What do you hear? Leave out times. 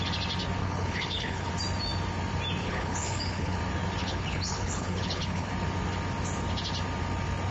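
Steady rush of a forest stream, with small birds chirping over it in short, high calls throughout.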